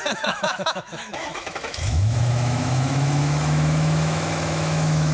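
Ford Boss 302's 5.0-litre V8, newly fitted with a twin-turbo kit, cranking for about two seconds, then catching and settling into a steady idle. This is its first start after the turbo install.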